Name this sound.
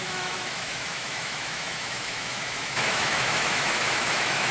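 rain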